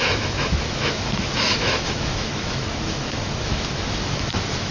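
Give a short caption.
Bengal cat rolling and squirming on carpet: faint, short rustles with a few sharp clicks.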